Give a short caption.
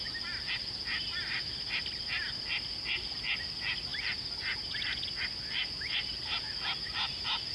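Steady high-pitched insect drone.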